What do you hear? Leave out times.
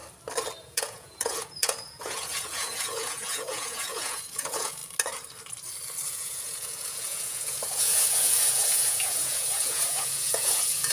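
A metal ladle clinks and scrapes against a wok while the bubbling caramelized sauce sizzles.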